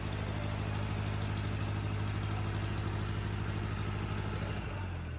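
40 kVA diesel generator set running at steady speed, then shut off about four and a half seconds in, the engine note dropping in pitch and fading as it runs down.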